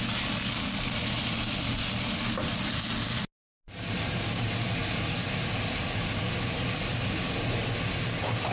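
Bacon and diced onion sizzling in a nonstick frying pan as a spatula stirs them, with one sharp tap about two and a half seconds in. The sound drops out for a moment just before five seconds, then a steady hiss follows from a pot of spaghetti at the boil.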